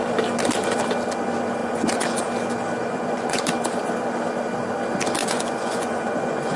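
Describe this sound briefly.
Chaotic trading cards handled one after another, flicked, slid and set down.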